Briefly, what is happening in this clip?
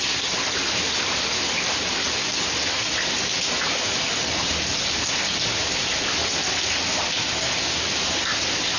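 Heavy rain pouring down: a dense, steady hiss of falling drops with scattered sharper drip taps.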